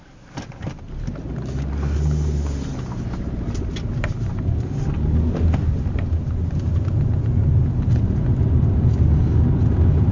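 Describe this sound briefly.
A car pulling away and gathering speed on a narrow tarmac road.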